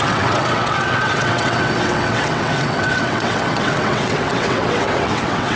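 A Y-peeler scraping the skin off a green mango in repeated strokes, over steady outdoor street noise. A held tone runs for about two seconds, starting about a second in.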